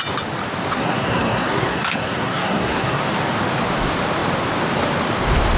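Metal chopsticks clinking against stainless steel bowls and containers: a few sharp clinks in the first half-second and another about two seconds in, over a steady rushing background noise.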